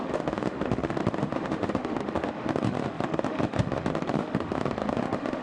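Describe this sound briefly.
Fireworks and firecrackers going off in a dense, unbroken crackle of overlapping bangs, with a few deeper booms.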